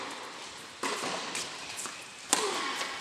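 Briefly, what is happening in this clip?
Tennis rally on an indoor hard court.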